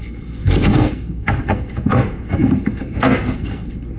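A series of hard plastic knocks and clunks as the handle is worked into the tip of a Curve Industries snowmobile ski and the ski bumps the wooden workbench.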